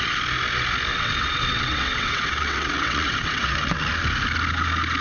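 An RC buggy's electric motor driving a 3D-printed plastic transmission gear, whining as the car drives, the pitch rising early on and dropping near the end, over a gritty mechanical rattle. A single sharp click about four seconds in.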